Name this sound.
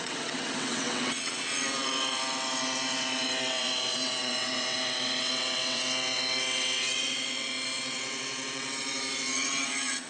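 woodworking machine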